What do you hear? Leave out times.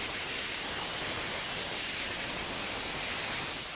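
CNC router spindle spinning a 1/4-inch V-bit as it engraves shallow lines into acrylic: a steady high-pitched whine over a hiss.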